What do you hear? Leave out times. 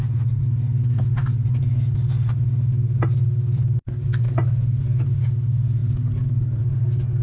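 Steady low hum.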